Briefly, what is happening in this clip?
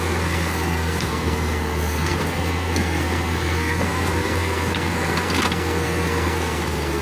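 Older Caterpillar tracked excavator's diesel engine running steadily as it digs and loads dirt.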